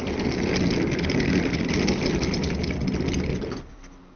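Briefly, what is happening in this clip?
Wooden toy train vans rolling along wooden track.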